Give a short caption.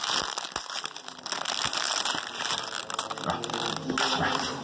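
Shiny foil Christmas wrapping paper being crumpled and crinkled by hand, with sharp crackles throughout.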